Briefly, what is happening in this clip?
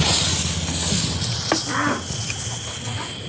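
A lit consumer firework tube's fuse hissing.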